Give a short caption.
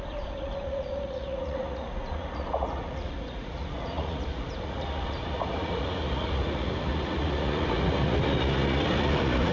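Virgin Class 390 Pendolino electric train running into the station.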